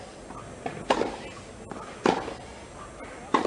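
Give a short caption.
Tennis rally.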